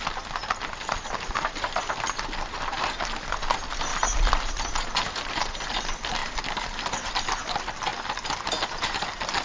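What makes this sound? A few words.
horse hooves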